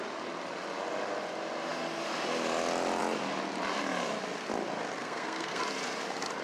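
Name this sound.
traffic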